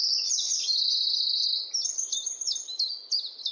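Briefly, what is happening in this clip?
Several forest songbirds singing over one another.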